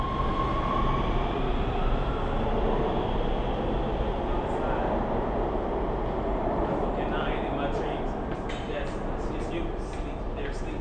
Hollywood/Vine Metro station, freestyler
Hollywood/Vine, Metro subway train station, freestyle rapper, train departing.